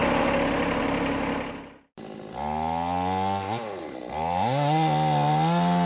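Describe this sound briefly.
Gas chainsaw revving up and cutting into a hard old ash stump, its pitch holding steady under load.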